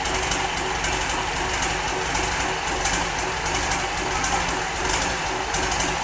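Mitsubishi Fuso 6D22 inline-six diesel engine from a 1998 Fuso The Great, running steadily on a test stand just after its repair, with its engine-driven radiator fan turning.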